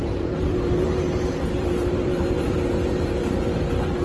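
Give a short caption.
Schindler 9500AE inclined moving walkway running under load, a steady mechanical hum and rumble with a steady low tone.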